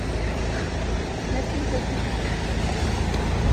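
Road traffic on a wet street, with a car driving up and pulling in at the kerb: a steady low engine rumble and tyres hissing on the wet road, growing a little louder toward the end.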